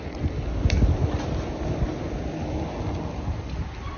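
Wind buffeting the microphone of a camera carried on a moving bicycle, an uneven low rush of noise, with one faint click about a second in.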